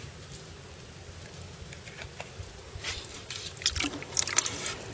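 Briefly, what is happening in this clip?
Wet, freshly caught ayu (sweetfish) being handled in a plastic bowl: scattered squelches, taps and scrapes of fish and hand against the bowl.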